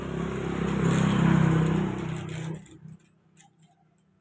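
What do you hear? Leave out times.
A motor vehicle's engine passing close by.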